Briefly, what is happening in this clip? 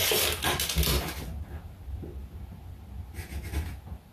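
Gloved hands working a tape measure against the tub's drain pipe and fitting.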